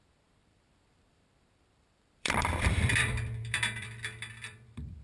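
Explosion on the ground: a sudden loud blast about two and a half seconds in, with a low rumble dying away over the next two seconds. A few sharp knocks follow near the end.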